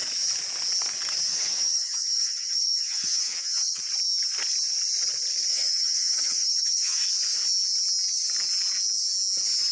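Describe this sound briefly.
Insects chirring steadily in a loud, high-pitched chorus.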